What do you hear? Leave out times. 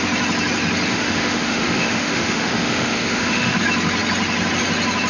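Perkins four-cylinder diesel engine of a 40 kVA generator set running steadily after a cold start.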